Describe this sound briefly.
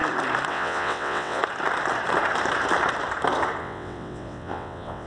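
Congregation applauding.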